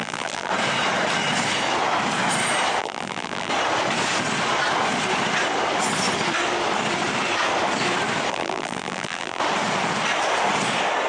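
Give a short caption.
Wagons of a long SCT freight train rolling past at speed: a steady rumble of steel wheels on rail with a rhythmic clatter of wheels over the track.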